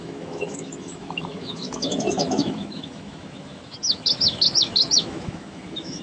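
A small bird chirping: a few faint scattered chirps, then a quick run of about eight sharp high notes about three and a half seconds in.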